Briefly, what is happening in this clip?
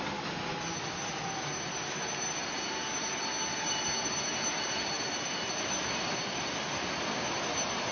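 Sliding dragon mini roller coaster train running along its steel track.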